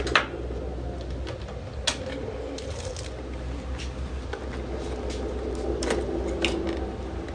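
Scattered sharp clicks and taps from a microwave oven control circuit board and its wires being handled, over a steady low hum.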